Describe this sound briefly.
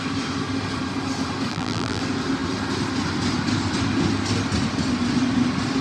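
Freight train of covered hopper cars and tank cars rolling past, a steady rumble and rattle of steel wheels on the rails that holds an even level throughout.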